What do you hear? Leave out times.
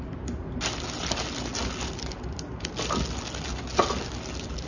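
Clear disposable plastic glove crinkling and rustling as a gloved hand mixes and squeezes cooked rice in a bowl.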